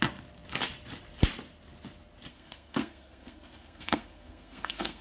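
Bubble wrap and plastic packing tape crinkling and crackling as a parcel is pulled open by hand, in separate scattered handling noises. A sharp thump about one and a half seconds in is the loudest sound.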